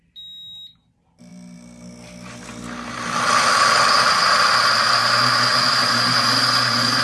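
Pampered Chef Deluxe Cooking Blender: one beep from the control panel, then about a second and a half in the motor starts and speeds up over about two seconds to a steady, loud run, grinding honey-roasted peanuts into peanut butter on its grind setting.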